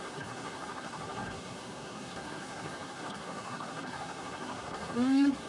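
A woman's short closed-mouth "hmm" while chewing a gummy bear, one hum near the end that rises then falls in pitch. A faint steady whine sits underneath throughout.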